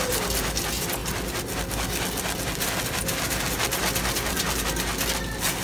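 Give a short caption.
Dried herb seasoning shaken from a shaker bottle onto raw whole chickens in a roasting pan: a faint, steady patter of rapid ticks and rattles.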